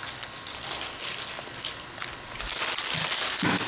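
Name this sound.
candy wrapper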